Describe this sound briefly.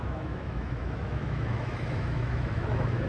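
Busy street traffic.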